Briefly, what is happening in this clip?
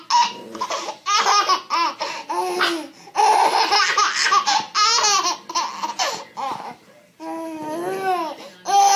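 Baby laughing in fits of short, high-pitched bursts.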